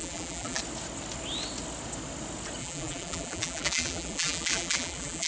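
Sharp metallic clicks of a handgun being handled: a single click about a second in, then a quick series of clicks and clacks over the last two and a half seconds.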